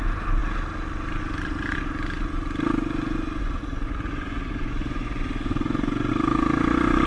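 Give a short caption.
Honda XR350's single-cylinder four-stroke engine running on a dirt bike under way, heard from the rider's own machine.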